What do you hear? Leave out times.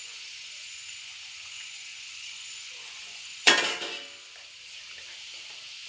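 Hot oil sizzling steadily in a steel kadai as pieces of pal cake deep-fry and are turned over, with light clinks from a metal spoon.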